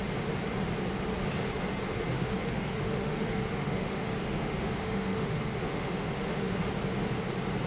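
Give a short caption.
Steady mechanical hum with hiss, even throughout.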